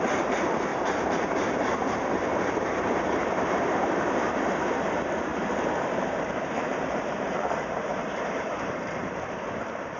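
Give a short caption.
Freight train of covered hopper cars rolling past, the steel wheels clicking over rail joints.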